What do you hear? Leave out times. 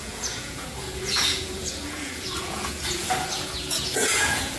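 Hibiscus tea poured from a steel tumbler into a drinking glass, faint.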